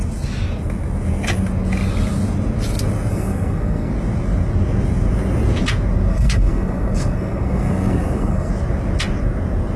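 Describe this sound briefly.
Steady low rumble of a car driving, heard from inside the cabin.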